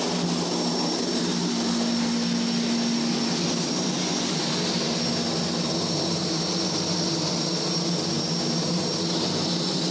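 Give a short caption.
Flux-cored arc welding overhead: the arc sizzles steadily against a loud, unbroken machine roar with several fixed hums and a high whine.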